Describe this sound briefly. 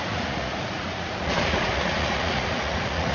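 Diesel locomotive of a ballast train approaching, its engine a steady low rumble.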